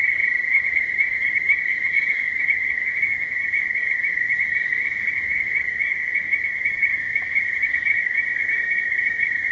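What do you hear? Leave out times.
Dense, unbroken high-pitched chorus of many frogs calling together.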